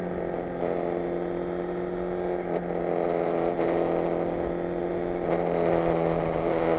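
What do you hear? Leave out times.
1991 Yamaha FZR1000's inline-four engine running at a steady cruise on the road, its note shifting in pitch a few times as the throttle and gears change.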